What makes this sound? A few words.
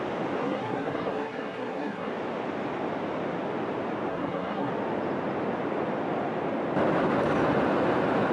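ocean surf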